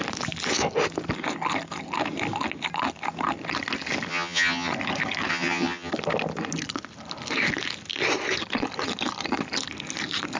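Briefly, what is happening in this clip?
Biting and chewing of a sauce-coated fried chicken drumstick (yangnyeom chicken): a steady run of crunches and chewing sounds, with bites gnawing the meat off the bone.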